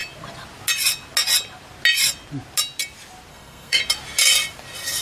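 Stainless steel kitchenware clinking: a steel bowl knocking against a large steel pan and being set down, a string of about seven sharp, ringing metallic clinks.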